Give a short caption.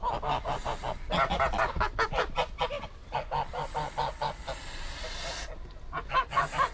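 Geese honking in repeated bouts of rapid calls.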